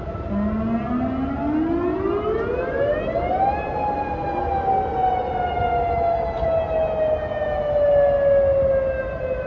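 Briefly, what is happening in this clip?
Outdoor tornado warning sirens sounding.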